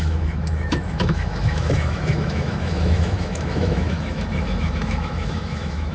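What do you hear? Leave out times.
A car's steady low hum of engine and tyre noise, heard from inside the cabin while driving.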